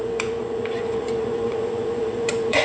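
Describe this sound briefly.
Kitchenware and utensils knocking and clattering now and then as they are handled and set down on a countertop, over a steady hum.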